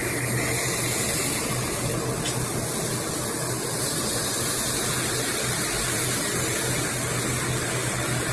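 Milk tea sizzling and bubbling as it is poured into a heated clay cup, a steady hiss while the froth boils up and spills over the rim.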